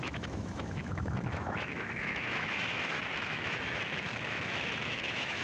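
Wind buffeting the microphone of a motorcycle riding along a road, over a steady low rumble from the bike and its tyres. About one and a half seconds in, a steady hiss joins.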